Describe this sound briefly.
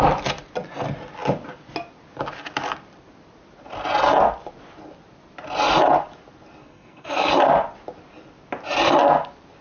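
Wide carving gouge cutting into green birch.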